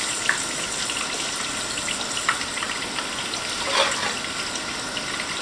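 Oil heating in a pot around cubes of pig's blood, with a faint steady sizzle and a few small crackles.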